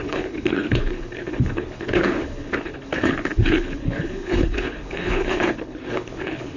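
Rustling and handling noise from a body-worn camera being jostled, with irregular soft thumps, as its wearer picks up ping pong balls off the carpet and moves about.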